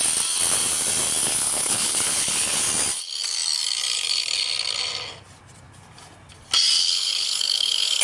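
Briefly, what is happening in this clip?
Ryobi cordless angle grinder with a cutoff disc cutting through a sheet-metal heat shield: a loud, high whine with the hiss and screech of the disc biting the metal.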